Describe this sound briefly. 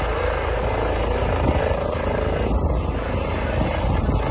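Helicopter hovering low, its rotor and turbine running steadily: dense low rumbling noise with a steady tone running through it, the loudness swelling and easing slightly as the helicopter turns.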